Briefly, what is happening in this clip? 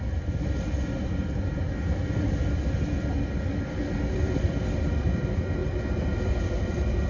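Container freight train wagons rolling past at a level crossing: a loud, steady rumble and clatter of steel wheels on rail.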